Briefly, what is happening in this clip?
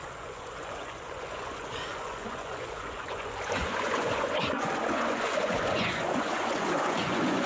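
Shallow stream rushing over a riffle, a steady wash of running water.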